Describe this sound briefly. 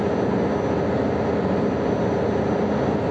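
Ship's engine-room machinery running: a loud, steady drone with a few steady tones in it.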